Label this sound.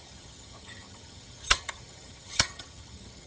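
rifle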